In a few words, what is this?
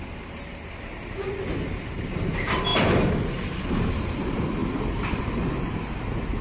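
bus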